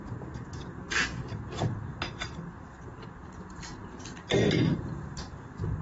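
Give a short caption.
Scattered light clicks and taps of a steel spoon in a steel bowl of potato filling, along with crisp puri shells being cracked open by hand.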